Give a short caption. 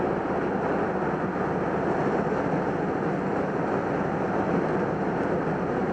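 Steady road and tyre noise of a Suburban flat-towing a Jeep Wrangler on a tow bar, heard at the rear hitch.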